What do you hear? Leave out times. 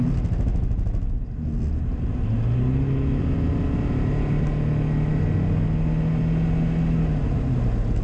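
Car engine and road noise heard from inside the cabin while driving. The engine note rises and falls several times as the car accelerates and eases off.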